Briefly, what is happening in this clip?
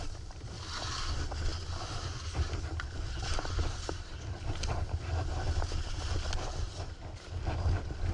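Skis running and scraping over snow on a steep descent, with heavy wind buffeting on the action-camera microphone. The hiss of the snow swells and fades with each turn, and a few sharp clicks cut through.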